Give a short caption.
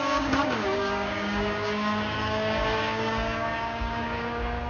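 Race car engine accelerating hard on a drag-racing pass.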